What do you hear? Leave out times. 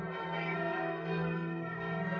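Full peal of the Liebfrauenkirche's church bells, with all the bells swinging together.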